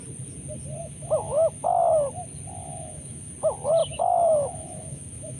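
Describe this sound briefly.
Spotted dove cooing.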